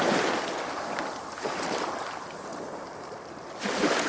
Partida la Olla, Altea, Alicante, Espagne - Altea - Province d'Alicante - Espagne Plage de Olla
Altea - Province d'Alicante - Espagne
Plage de Olla
Ambiance - vagues sur les galets
ZOOM F3 + AKG C451B